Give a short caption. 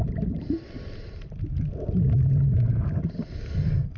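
Scuba diver breathing through a regulator underwater.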